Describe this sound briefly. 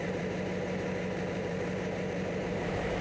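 The General Motors EMD 645 two-stroke V12 diesel engine of CIE A-class locomotive A39R, running steadily at idle. The sound is heard by turns close to the engine and from outside the locomotive, so its tone changes abruptly a few times.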